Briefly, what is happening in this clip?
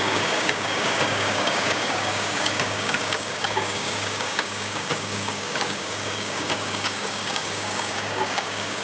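Automatic micro-motor assembly machine running: a steady low hum from its vibratory bowl feeder under a constant hiss, with pneumatic cylinders and grippers clicking and knocking now and then.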